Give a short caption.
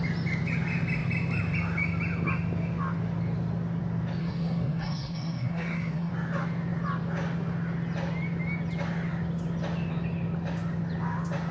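Birds calling outdoors.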